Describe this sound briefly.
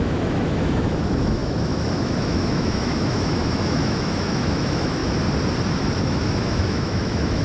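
Steady, loud roar of whitewater rapids pouring over rocks, heard from a kayak sitting in the rapid.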